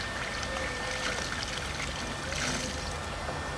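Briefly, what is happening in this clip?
Clothes being washed by hand in a metal tub of water: faint sloshing and splashing with a few small knocks, over a steady low hum.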